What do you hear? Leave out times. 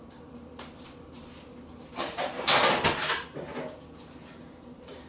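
Kitchen clatter: a couple of sharp clacks as a skillet is set back on the electric stove and metal tongs are put in a utensil holder.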